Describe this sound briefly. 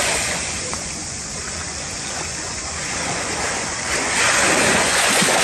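Small waves of a calm Mediterranean sea lapping onto a pebble and sand shore.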